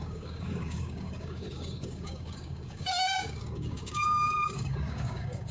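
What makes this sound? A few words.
car horn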